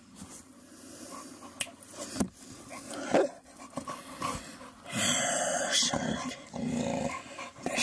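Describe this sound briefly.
Boxer dog growling in play while lunging at a plastic toy box, with a few sharp knocks on the plastic in between.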